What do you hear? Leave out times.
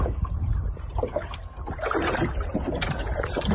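Steady low rumble of wind and water around a small fishing boat at sea.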